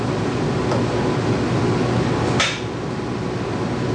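A steady, dense, rapid clatter with sharp knocks, one about a second in and a louder one near three seconds in.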